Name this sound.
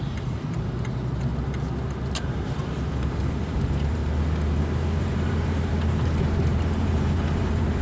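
car engine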